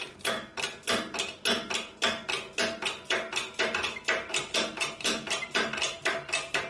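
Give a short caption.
Repeated hammer blows on metal, knocking a V-belt pulley off an electric motor's shaft.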